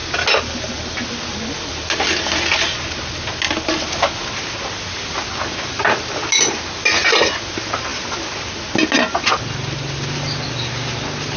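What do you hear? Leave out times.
Scattered sharp clinks and knocks of a bowl and utensils against an aluminium cooking pot, over a steady low hiss from the simmering pot and wood fire.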